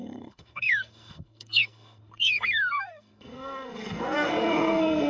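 Cheetah calling: four short, high chirps that drop in pitch, then a longer, rougher call starting about three and a half seconds in.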